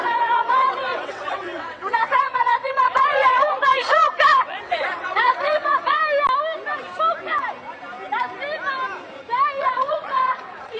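A woman shouting at high pitch through a handheld megaphone, with other voices chattering around her.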